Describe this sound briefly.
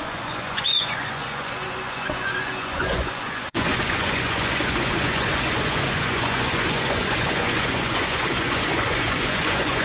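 A few short, high chirps from budgerigars.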